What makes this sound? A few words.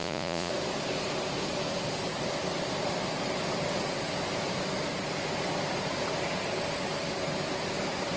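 machinery hum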